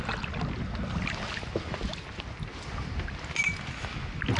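Canoe paddling: water sounds around the hull over a low wind rumble on the microphone, with scattered small knocks and one sharp knock, the loudest sound, about three and a half seconds in.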